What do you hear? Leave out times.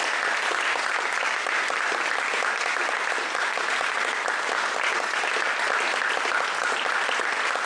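Audience applauding: dense, steady clapping in a reverberant recital hall.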